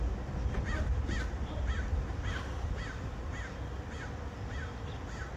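A bird calling over and over, about two calls a second starting about half a second in, over a steady low rumble.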